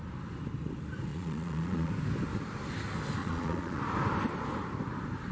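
Freight hopper wagons rolling slowly along the track during shunting, a steady low rumble and clatter of wheels on rails, with wind noise on the microphone.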